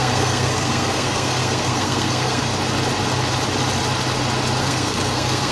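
Chopped beef searing in a pan on an induction cooker: a steady sizzling hiss over a low hum, which cuts off abruptly near the end.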